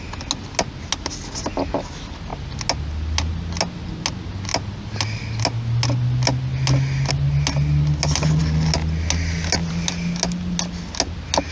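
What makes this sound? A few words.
car door handle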